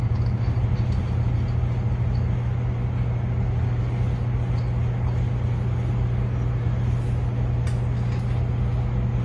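A steady low hum, with a few faint clicks of small metal engine parts being handled in the last few seconds.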